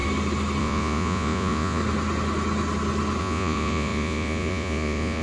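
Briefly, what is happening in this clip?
Ford 7.3L Powerstroke turbo diesel running at a raised idle with the PTO engaged, driving the hydraulics as the Jerr-Dan rollback bed rolls back. A steady drone with a faint steady whine above it.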